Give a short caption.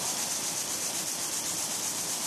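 Weaving looms running together in a mill: a loud, steady, fast mechanical clatter with a strong hiss over it.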